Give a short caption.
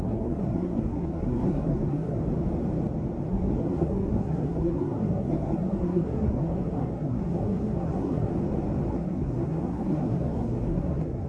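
Steady cabin drone of a Boeing 737-500 in flight, heard from inside the cabin beside the wing: the hum of its CFM56-3 turbofan engines blended with airflow noise, a dense low rumble that holds even throughout.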